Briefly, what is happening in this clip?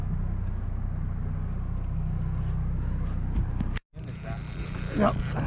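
Yamaha outboard motor running steadily at low trolling speed, a low even rumble heard from inside the boat's enclosed cabin.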